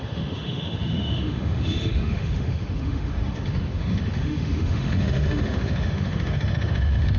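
Street traffic: vehicle engines running with a dense low rumble that grows louder toward the end.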